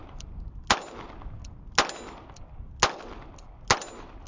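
Four gunshots from a Colt Detective Special .38 Special snub-nose revolver, fired about one a second, each with a short echo after it.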